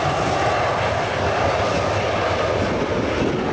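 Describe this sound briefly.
Embraer E175's twin GE CF34 turbofans spooling up for a takeoff run.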